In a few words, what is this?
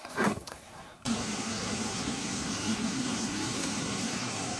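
mechanical hum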